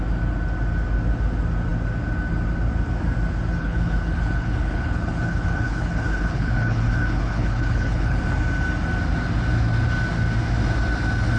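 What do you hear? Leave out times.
Diesel locomotive hauling a freight train of tank wagons as it approaches: a deep engine rumble growing steadily louder, with a steady high whine over it.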